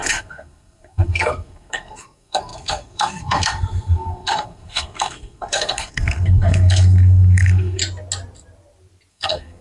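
Scattered metallic clicks and clinks of a spanner and small bolts being worked on a portable generator's engine. A low hum swells in past the middle, holds for about two seconds and fades.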